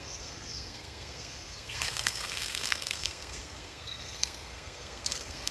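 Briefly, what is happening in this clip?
Tropical forest ambience: a steady soft hiss with a thin, steady high tone, broken by crackling rustles of dry leaves and twigs.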